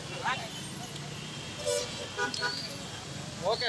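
Busy street traffic noise with a steady low hum, voices of a crowd talking, and short horn toots a little past the middle.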